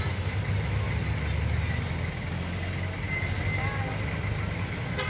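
Road traffic passing close by: a steady engine and tyre rumble from cars and a pickup going past, with faint, indistinct voices of bystanders.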